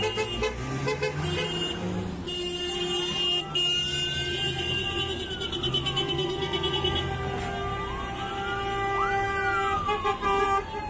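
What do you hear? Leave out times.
Many vehicle horns honking and held down together.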